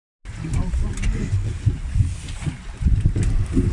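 Uneven low rumble of wind on the microphone and a boat at sea, with a few faint clicks; it starts about half a second in.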